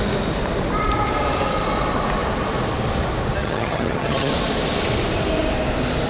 Madrid, Parque del Retiro, Crystal Palace - trailer instalation
(binaural) airy ambience of the Cristal palace. perplexed visitors looking at and discussing an art installation located in the middle of the hall.